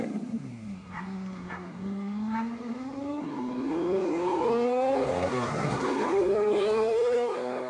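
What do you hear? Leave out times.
Lamborghini Aventador's V12 engine with a Novitec exhaust, revved hard while standing: a run of quick blips rising and falling.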